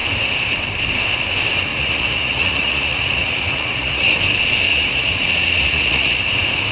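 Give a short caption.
Wind rushing over the camera microphone and water hissing under a kiteboard riding across the sea, with a steady high whine throughout.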